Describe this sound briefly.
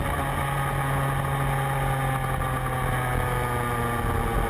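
Rotax Mini Max kart's 125cc single-cylinder two-stroke engine heard from on board at racing speed, its pitch rising and falling again and again as it accelerates out of corners and lifts into them.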